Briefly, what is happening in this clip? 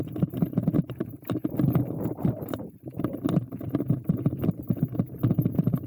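E-mountain bike clattering downhill over rough trail: a dense, irregular run of knocks and rattles from the frame and tyres.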